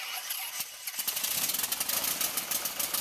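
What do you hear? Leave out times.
Fuel-injected 180 hp Lycoming IO-360-B1B four-cylinder aircraft engine starting for the first time.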